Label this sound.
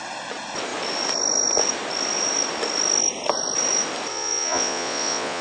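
wind, insect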